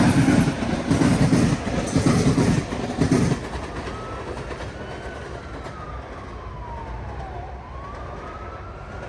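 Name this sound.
train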